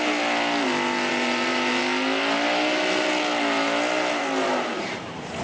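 Car doing a burnout: the engine is held at a steady pitch, dips briefly about half a second in, wavers, then lets off about four and a half seconds in, over the hiss of the spinning tyres.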